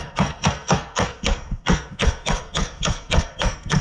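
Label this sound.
wood chopping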